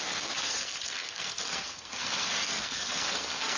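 Plastic shopping bags and clothing rustling and crinkling as they are handled, a continuous uneven rustle.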